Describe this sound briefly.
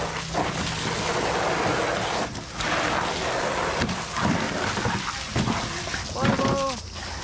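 Water gushing from a garden hose into a plastic kiddie pool.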